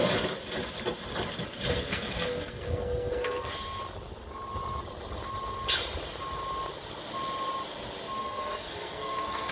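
Snowplow truck backing up: its diesel engine runs with a heavy low rumble, loudest at the start, and from about three and a half seconds in its backup alarm beeps at an even pace. A sharp clank is heard about six seconds in.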